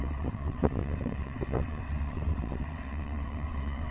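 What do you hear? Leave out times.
Steady low drone of the car ferry Ulysses' engines running as she pulls away from the berth, with a constant hum over a deep rumble. Wind buffets the microphone, with a few brief knocks.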